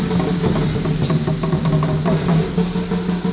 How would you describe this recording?
A group of students in front of the temple square